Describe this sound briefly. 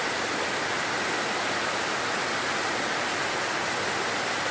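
Heavy tropical rain falling steadily in an unbroken downpour.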